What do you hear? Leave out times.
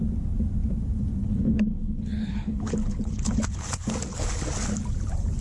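Wind rumbling on the action camera's microphone on a kayak, with water against the hull, steady throughout.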